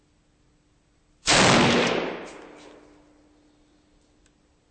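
A single shot from an Arsenal SLR-101S milled-receiver AK rifle fired from a bench rest, about one and a half seconds in, with a long echo dying away over about a second and a half under the covered firing line. A few faint clicks follow.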